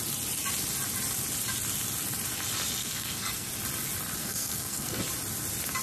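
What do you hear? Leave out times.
Beef steaks sizzling on a round black griddle plate.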